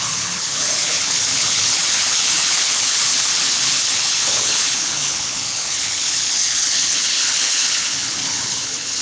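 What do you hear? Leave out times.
Sugar syrup poured into wheat flour roasted in ghee in a hot pan, hissing and sizzling loudly as it turns to steam.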